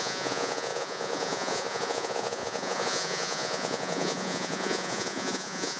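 Several small dirt bike engines running together at a motocross start area, their pitch rising and falling as riders blip the throttles.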